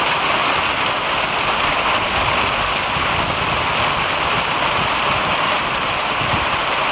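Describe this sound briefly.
Ice pellets (sleet) falling steadily onto a concrete walkway and driveway: a dense, even hiss of countless tiny impacts.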